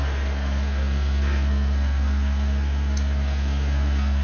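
Steady low electrical hum at mains frequency, with fainter steady hum tones above it. A couple of faint clicks come through, about one and a half and three seconds in, as oscilloscope front-panel buttons are pressed.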